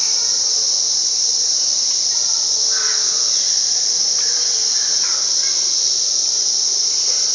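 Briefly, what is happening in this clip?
Steady high-pitched drone of an insect chorus.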